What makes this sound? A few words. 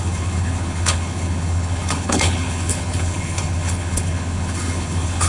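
spoon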